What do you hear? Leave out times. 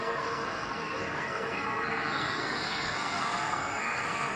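Steady outdoor ambience with faint bird calls.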